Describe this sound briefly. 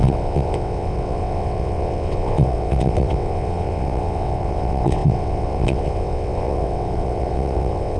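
Hands working at a plastic cooler box and fishing gear in a wooden boat.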